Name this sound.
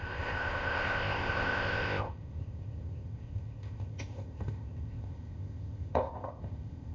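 food processor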